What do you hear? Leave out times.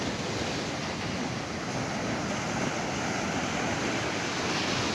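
Ocean surf on a sandy beach.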